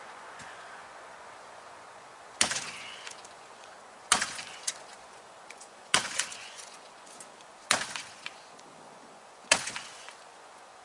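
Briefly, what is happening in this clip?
A hatchet chopping firewood.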